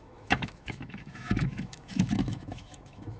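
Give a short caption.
Old nail-studded wooden boards being turned over and shifted: scattered light knocks and scrapes of wood against wood and the deck.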